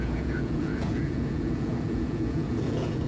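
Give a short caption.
Adtranz M4 subway car running at speed through a tunnel, heard from inside the car: a steady low rumble of wheels on rail, with a few short clicks.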